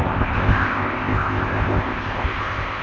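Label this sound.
wind and traffic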